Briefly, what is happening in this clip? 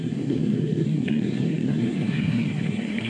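A small engine running steadily, a continuous low drone, with a fainter higher hum above it.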